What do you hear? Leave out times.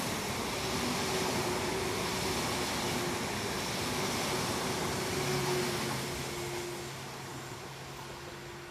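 A Frecciarossa 1000 high-speed electric train runs past along the platform track.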